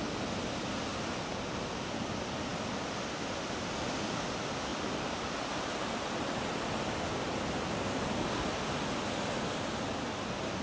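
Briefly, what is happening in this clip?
Heavy ocean surf breaking over coastal rocks: a loud, steady rush of white water with no separate crashes standing out.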